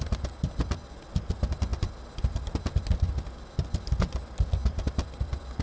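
Typing on a computer keyboard: a quick, irregular run of keystroke clicks with dull thumps as a short phrase is typed.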